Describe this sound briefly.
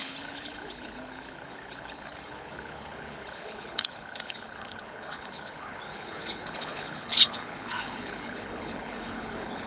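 Steady outdoor background noise with scattered short sharp clicks.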